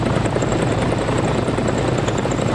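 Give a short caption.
Small aircraft's carburetted piston engine running steadily in flight, with a constant low drone and wind rushing past, heard from on board.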